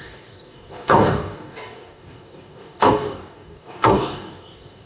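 Squash ball being struck hard by rackets and hitting the court walls during a rally: three sharp, echoing cracks, about half a second in, about two and a half seconds in, and a second after that.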